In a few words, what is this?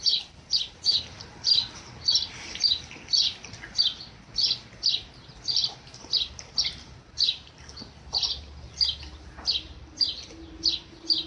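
bird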